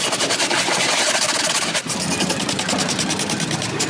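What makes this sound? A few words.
spray bottle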